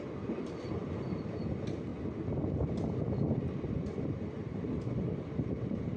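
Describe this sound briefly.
Running noise of an Indian Railways passenger coach in motion, heard at its open doorway: a steady rumble of wheels on the rails with a few light clicks.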